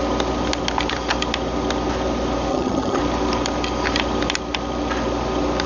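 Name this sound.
bird pecking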